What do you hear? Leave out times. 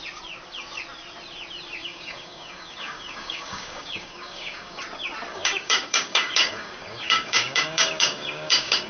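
Steel bricklaying trowel tapping clay bricks down into cement mortar.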